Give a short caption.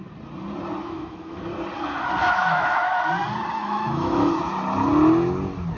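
A steady engine drone over wind noise.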